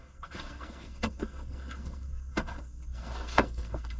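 A few sharp knocks, about three, the loudest near the end, over a steady low rumble.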